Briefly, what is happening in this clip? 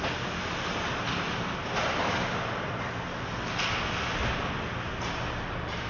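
Ice hockey play on a rink: skate blades scraping and hissing on the ice, with sharp knocks of sticks and puck against the boards.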